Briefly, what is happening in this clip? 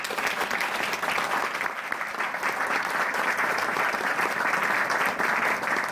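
Audience applauding.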